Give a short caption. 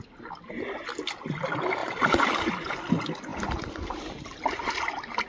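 Kayak paddle blades dipping and pulling through calm lake water in irregular strokes, with small splashes, drips and water lapping against the hull.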